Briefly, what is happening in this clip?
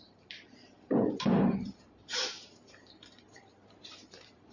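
Things being handled and set down: light rustles and clicks.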